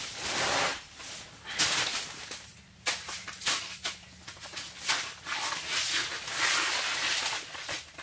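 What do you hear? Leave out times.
A heavy carpet mat being unrolled, lifted and dragged over snow in a fabric ice shack: a string of uneven rustling, scraping and flapping noises.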